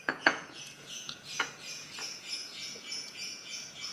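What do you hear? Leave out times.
Close-up eating of a stroopwafel.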